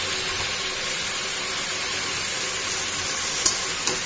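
Mixed vegetables sizzling steadily in hot oil in a metal pan, with two light clicks near the end.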